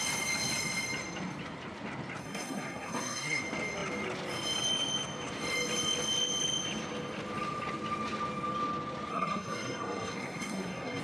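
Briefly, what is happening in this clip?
Diesel locomotive horn sounding a series of blasts with short gaps between them over the running noise of the passenger train.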